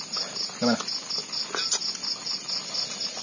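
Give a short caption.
Night insects calling in a steady chorus.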